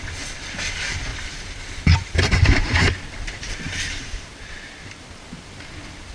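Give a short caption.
A caver crawling through a low rock passage.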